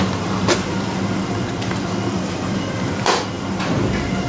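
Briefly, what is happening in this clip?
Handling noise from a white plastic Samsung phone-battery charger and its cardboard box: a few sharp plastic clicks and knocks.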